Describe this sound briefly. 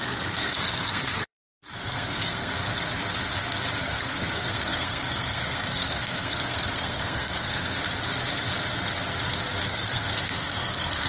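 Raw meatballs frying in hot oil in a cast-iron skillet: a steady sizzle with scattered pops.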